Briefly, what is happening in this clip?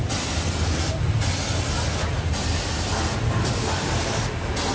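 Earthquake-simulation special effects on a studio-tour set.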